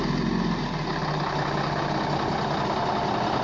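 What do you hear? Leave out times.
Diesel engine of a Metro-Scania single-deck bus running steadily, heard from behind as the bus moves slowly away.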